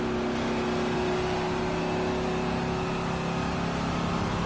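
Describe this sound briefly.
Bus engine idling with a steady hum.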